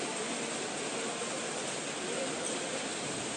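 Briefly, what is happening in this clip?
Steady crowd din in a futsal hall: many spectators' and players' voices blending into one continuous noise.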